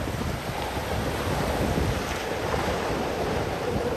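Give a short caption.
Surf washing onto a sandy beach, small waves breaking and foaming at the shoreline, with wind buffeting the microphone in gusts.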